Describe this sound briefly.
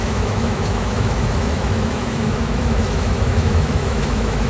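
Honey bees buzzing steadily around an open hive box as a honey frame is held up over it, over a low rumble.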